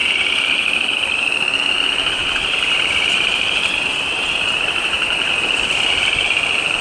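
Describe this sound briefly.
A chorus of many frogs calling at once: overlapping rising trills repeated without a break.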